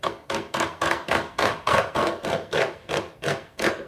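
Knife blade scoring a thin perforated metal sheet along a steel straight edge, in quick repeated scraping strokes about four a second that stop near the end. The sheet is being scored so it can be bent until it snaps.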